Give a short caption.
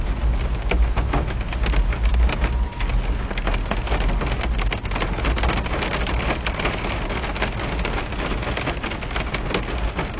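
Rain falling on a car's windshield and roof, heard from inside the car: a steady hiss with many individual drops clicking on the glass.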